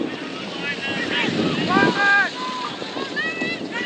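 High-pitched young voices shouting and calling across a rugby pitch around a ruck, with wind rumbling on the microphone.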